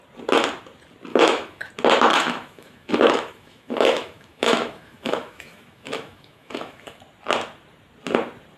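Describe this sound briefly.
A person biting and chewing crunchy clay close to the microphone.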